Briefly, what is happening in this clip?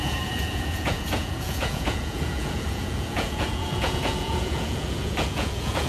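A JR West 225-series electric multiple unit pulling away and accelerating. Its inverter-driven traction motors whine in tones that climb steadily in pitch, over a heavy rumble and the clack of wheels over rail joints.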